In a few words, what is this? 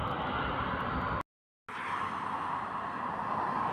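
police siren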